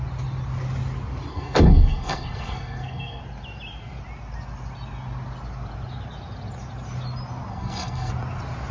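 A car door shutting with a single heavy thump about a second in, over a steady low hum.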